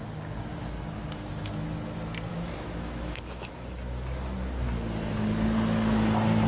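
Motor vehicle engine running nearby, a low hum that grows louder over the last two seconds.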